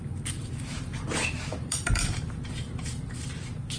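Light metallic clicks and rustling of steel bolts being set by a gloved hand into a GM TH350 transmission's valve body, with two sharper clicks about two seconds in.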